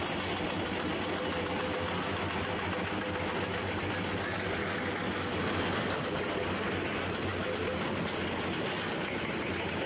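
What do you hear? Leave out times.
Crawler excavators' diesel engines running steadily under work, a constant loud mechanical drone.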